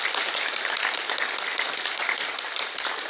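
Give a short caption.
Audience applauding.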